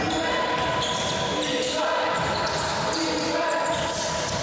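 Basketball being dribbled on a sports hall floor during a game, with players' voices and court noise echoing around the hall.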